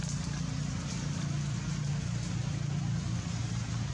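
A steady low hum, like a motor running, with a few faint clicks over it.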